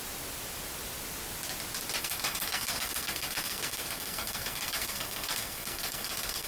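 Deck of tarot cards being shuffled: a faint, fast run of light clicks starting about one and a half seconds in.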